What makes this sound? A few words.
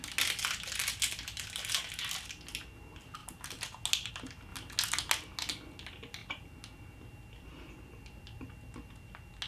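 candy wrapper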